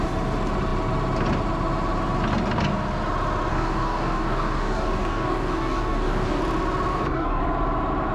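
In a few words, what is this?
tractor engine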